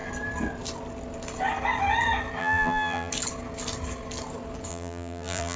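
A rooster crows once, a call of about a second and a half starting roughly one and a half seconds in, over a steady low hum. Short wet chewing and lip-smacking sounds of someone eating come later.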